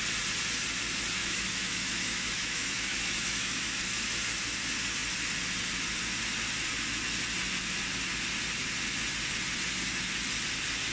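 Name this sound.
machine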